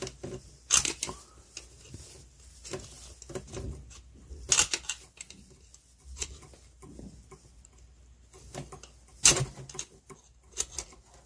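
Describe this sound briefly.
Hand tools on the metal parts of a furnace draft inducer motor being taken apart: scattered sharp metal clinks and taps.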